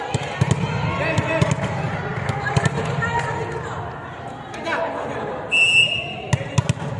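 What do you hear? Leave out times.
Players' voices and chatter in a large gymnasium.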